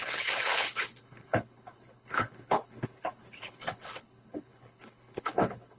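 Plastic wrapper crinkling for about a second, then a string of light, irregular knocks and taps as a cardboard box lid is lifted off and shrink-wrapped card packs are taken out and set down on the table.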